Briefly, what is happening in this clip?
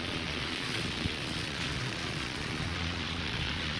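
Street traffic in slush: car tyres hissing through wet snow as vehicles pass, over the low hum of engines.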